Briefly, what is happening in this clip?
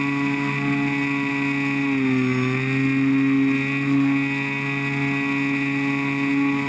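The electric motor and propeller of a ParkZone Extra 300 RC plane whine steadily in flight, muffled by the GoPro's waterproof housing.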